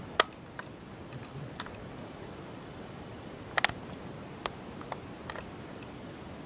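Irregular sharp clicks and ticks over a steady low hiss, a loud one about half a second in and a quick double click near the middle.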